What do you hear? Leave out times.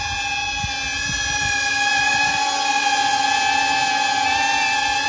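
DJI Avata FPV drone hovering on Master Airscrew three-blade replacement propellers.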